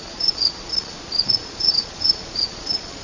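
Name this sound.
cricket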